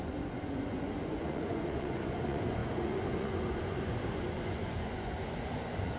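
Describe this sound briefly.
Keikyu 600 series electric train pulling away.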